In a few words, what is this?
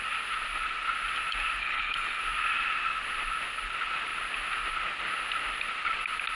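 skis on snow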